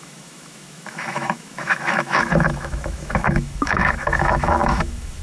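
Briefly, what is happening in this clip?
A fish trap holding roach being handled in a rowboat.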